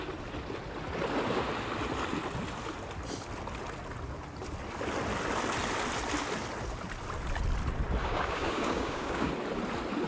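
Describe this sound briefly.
Wind buffeting the microphone.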